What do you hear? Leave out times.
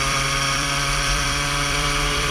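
Go-kart engine heard from the driver's seat, its pitch climbing steadily as the kart accelerates.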